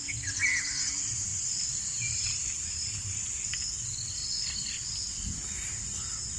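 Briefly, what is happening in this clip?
Steady, shrill chorus of insects calling without a break, with short repeated chirps cutting in and out over it and a low rumble underneath.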